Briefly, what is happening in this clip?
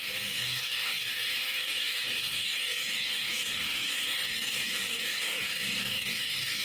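High-speed dental air-turbine handpiece running with a steady hiss and a faint steady tone, cutting a model tooth.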